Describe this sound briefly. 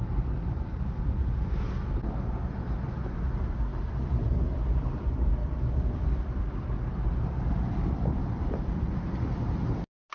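Steady low rumble of a moving vehicle, with wind buffeting the microphone.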